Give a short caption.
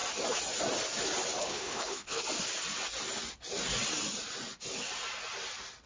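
Black felt-tip marker drawn across a stretched canvas: a steady, scratchy rubbing of the tip on the canvas weave.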